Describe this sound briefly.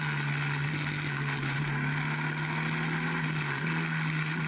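Onboard sound of a small open-wheel formula race car's engine running at high revs, the note sagging slowly.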